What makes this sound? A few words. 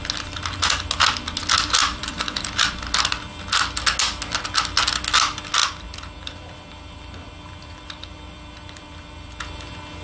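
twisty puzzle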